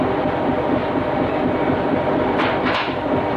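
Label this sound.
ship machinery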